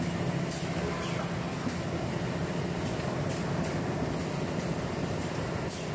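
JS 600A automatic rigid-box gluing machine running: a steady mechanical din of its conveyor and motors with a constant low hum and a high hiss, broken by a few brief faint clicks or hisses.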